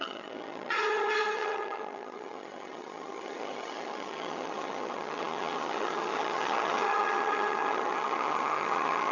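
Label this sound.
subway train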